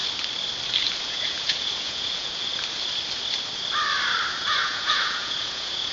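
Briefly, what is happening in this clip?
Night insect chorus of crickets, a steady high trill heard faintly through a trail camera's microphone.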